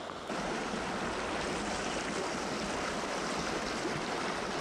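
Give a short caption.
Shallow mountain trout stream running over rocks: a steady rush of moving water.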